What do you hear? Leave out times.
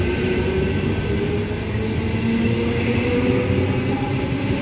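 Electric suburban passenger train moving out along the platform and gathering speed. Its traction motors whine in several tones that rise steadily in pitch over the low rumble of the wheels on the rails.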